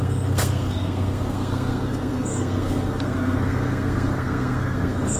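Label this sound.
drone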